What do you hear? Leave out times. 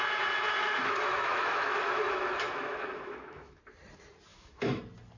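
Ferm FM760/300T metal lathe's geared headstock running with a steady whine.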